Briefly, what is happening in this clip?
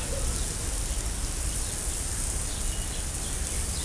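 Broccoli omelette sizzling in a frying pan.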